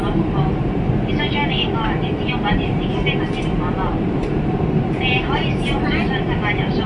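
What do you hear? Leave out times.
Steady low cabin roar inside an Airbus A350 in flight, the noise of its Rolls-Royce Trent XWB engines and rushing air, with indistinct voices talking over it.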